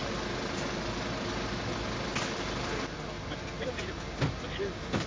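A delivery van's engine running, with a few sharp knocks like doors closing; the engine noise drops away a little past halfway.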